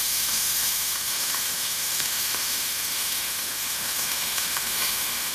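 A whole salted fish sizzling in hot oil in a frying pan, just laid in: a steady loud hiss, strongest at the very start, with a few sharp pops and crackles.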